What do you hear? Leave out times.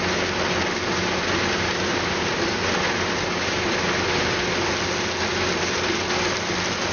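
Terex Pegson 4242SR mobile impact crusher running while it crushes limestone into sub-base, a steady heavy engine and crusher drone.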